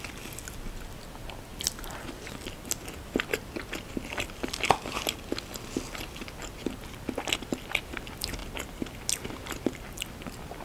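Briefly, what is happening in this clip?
Close-miked eating sounds: wet chewing and mouth clicks on a soft cream dessert, mugwort tiramisu, mixed with a spoon scraping and tapping inside a plastic cup. Many short sharp clicks come through the whole stretch.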